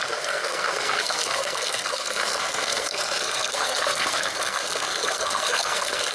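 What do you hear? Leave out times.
Running water trickling steadily, an even splashing sound without breaks.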